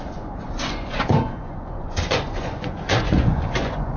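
Thin aluminum sheet metal knocking and clanking as it is lifted and set against an RV's basement storage box, with the loudest knock a little over a second in.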